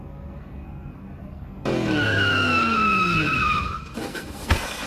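Tyre screech that starts abruptly about two seconds in and lasts about two seconds, its pitch sliding down, followed by a single sharp bang near the end.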